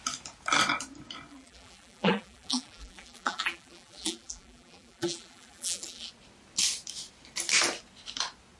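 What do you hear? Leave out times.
Kitchen utensils and dishes being handled: a scattered run of light clicks and clatters.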